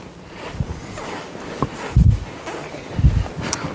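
Two dull low thuds about a second apart, with faint rustling and small clicks around them, from people moving across a stage.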